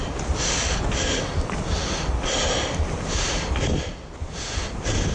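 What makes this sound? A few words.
breathing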